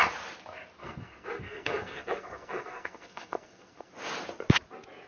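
A labradoodle panting hard in uneven bursts while tearing at its dog bed, with one sharp knock about four and a half seconds in.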